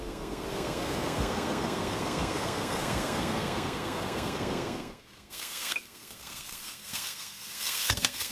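Ocean surf breaking on a beach, with wind on the microphone. About four and a half seconds in it cuts off abruptly to a quieter stretch with a few light knocks and clinks, the loudest near the end.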